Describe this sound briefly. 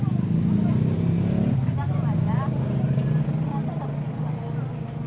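Indistinct crowd chatter over a steady low droning hum.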